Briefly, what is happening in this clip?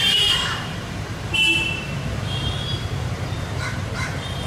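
Crows cawing.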